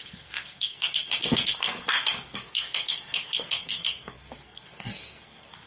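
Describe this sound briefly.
Scattered clicks and taps from handling a switched-off electric car polisher.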